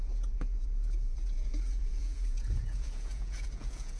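Cabin noise of a Jeep Wrangler driving down a rough dirt track: a steady low rumble from the engine and tyres, with sharp knocks and rattles as it goes over bumps, a heavier jolt near the end.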